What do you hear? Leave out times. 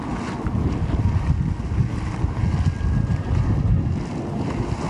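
A small geyser splashing and hissing as it spouts water and steam, with wind buffeting the microphone in uneven gusts.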